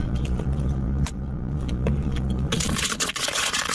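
Steady hum of an idling car heard inside the cabin, with a single click about a second in. From near three seconds a burst of rapid crackling and clicking sets in and is the loudest sound.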